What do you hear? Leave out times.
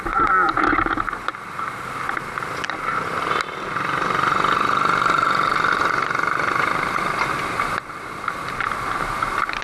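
Scrapes and knocks of a fallen sport motorcycle being handled and lifted off the road, with a vehicle passing in the background. After a sudden break, a vehicle engine runs steadily with loud wind rush.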